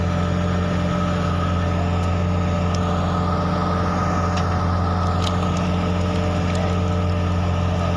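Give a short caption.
Fishing boat's engine running steadily at sea: an unchanging low drone with a few steady higher tones over it.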